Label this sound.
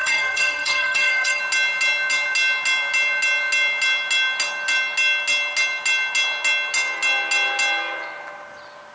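crossing bell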